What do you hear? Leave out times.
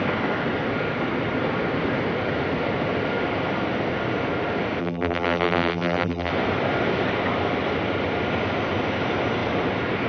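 Steady, loud din of heavy industrial machinery running in a plant hall, with a faint constant high whine through it.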